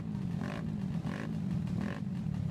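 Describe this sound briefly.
Many minibikes' small engines idling and running together in a steady low drone, with some revving.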